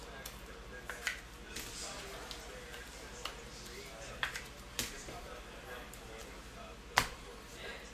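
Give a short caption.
Trading cards and foil packs being handled on a table.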